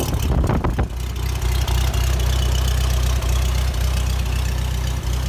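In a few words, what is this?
aircraft engine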